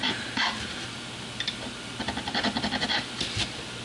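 A small file scraping the ends of newly installed guitar fret wire to dress and bevel them: a few single strokes near the start, then a quick run of short strokes in the second half.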